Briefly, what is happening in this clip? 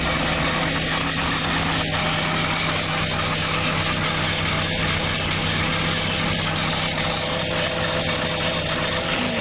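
Chevrolet Beretta's 2.2-litre four-cylinder engine idling steadily in its first minute after a cold start, heard close up under the open hood.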